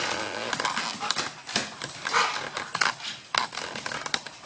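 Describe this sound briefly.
Dogs at rough play: low growls and scuffling, with frequent sharp clicks and knocks of claws and paws on a wooden floor.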